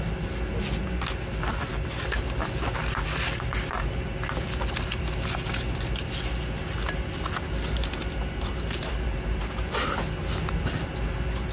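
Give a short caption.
Hands handling a CD single's packaging: paper and card inserts and photo cards rustling.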